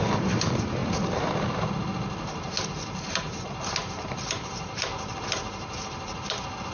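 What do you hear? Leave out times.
Yamaha Gear scooter's small single-cylinder engine running steadily.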